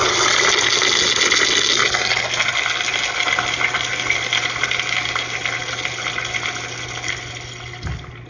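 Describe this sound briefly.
Kohler urinal flushed by its chrome flushometer valve.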